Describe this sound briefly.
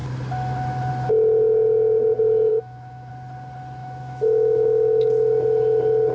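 Telephone ringback tone of an outgoing Bluetooth call, played through the BOSS BV9364B head unit's car speakers.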